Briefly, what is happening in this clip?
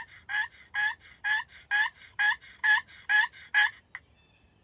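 Pot-style friction turkey call worked with a striker, imitating a hen turkey: quick runs of yelps alternating with stretches of sharper, separated single notes.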